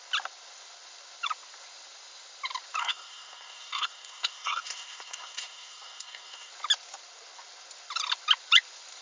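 Nylon webbing straps of a shoulder-mount harness squeaking and scraping through plastic buckles and slides as they are pulled and adjusted. The short squeaks come irregularly, a dozen or so, with a few small clicks among them.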